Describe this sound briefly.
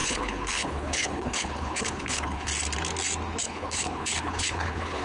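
Hand ratchet clicking as it is swung back and forth, loosening the 8 mm bolts of a diesel engine's rocker cover.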